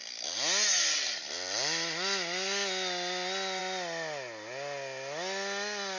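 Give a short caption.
Two-stroke chainsaw cutting into a beech trunk, its engine note sagging under load and picking back up again and again.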